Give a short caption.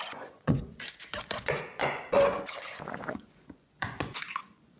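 A quick run of close-up food-preparation sounds: sharp clinks and knocks of food and utensils against glass bowls and dishes, with short thuds in between.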